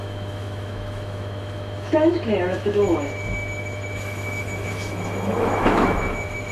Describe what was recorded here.
Travelling on London Underground train from Waterloo to Tottenham Court Road Stations.